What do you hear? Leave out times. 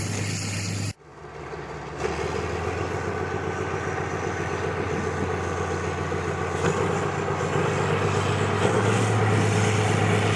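BDZ class 77 narrow-gauge diesel-hydraulic locomotive running with a steady low engine drone as it and its coaches pull past.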